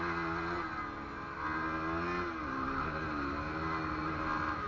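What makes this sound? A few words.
motorcycle engine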